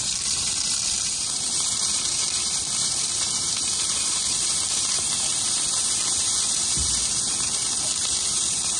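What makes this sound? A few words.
frying meat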